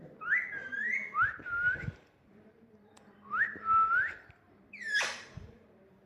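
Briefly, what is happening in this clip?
Rose-ringed parakeet whistling.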